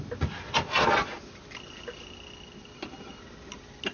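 A few faint light taps and knocks about a second in, from a steel rule and a wooden plow plane being handled on a workbench; otherwise near silence.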